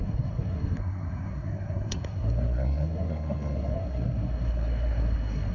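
Roush Stage 2 Mustang's V8 running at a low idle through its aftermarket exhaust, with one short light blip of the throttle about two and a half seconds in.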